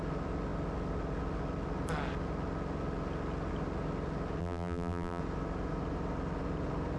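Guimbal Cabri G2 helicopter's piston engine and rotors running steadily in a low hover, heard from inside the cockpit as an even drone.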